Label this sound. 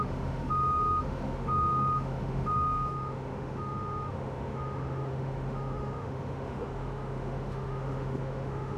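reversing alarm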